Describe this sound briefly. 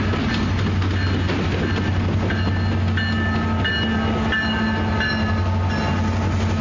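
Canadian National SD70M-2 diesel freight locomotive approaching and passing with a steady low engine drone.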